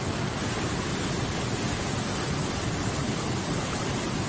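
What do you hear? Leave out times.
Whitewater river rapids rushing over boulders: a steady, dense roar of churning water.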